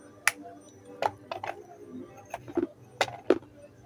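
Sun-baked terracotta clay cup being chewed close to the microphone: about eight sharp, dry crunches and cracks at an uneven pace as the fired clay breaks between the teeth.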